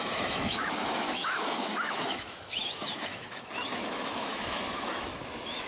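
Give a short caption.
Whine of small electric motors, its pitch rising and falling again and again over a steady rushing noise: an RC monster truck being driven hard on dirt.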